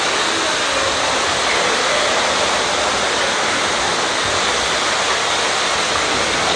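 Floodwater rushing steadily along a railway track bed, surging over the ballast, sleepers and rails.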